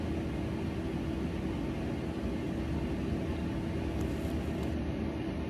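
Steady low hum with a single held tone and a faint hiss, unchanging throughout: background machine or room noise.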